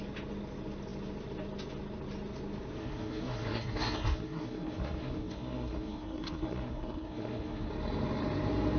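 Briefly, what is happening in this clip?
Mercedes-Benz O530 Citaro city bus's diesel engine heard from inside the passenger cabin, first running steadily with several clicks and a knock.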